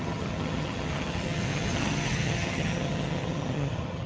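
Motor traffic on a steep climb: an SUV's engine and tyres swell as it drives up past close by, then fade about three and a half seconds in. Underneath is the steady drone of a truck labouring uphill farther off.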